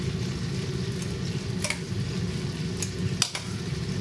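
Blanched pea pods being dropped into a steel bowl of ice water, with a few sharp clicks and splashes about two and three and a half seconds in, over a steady low kitchen rumble.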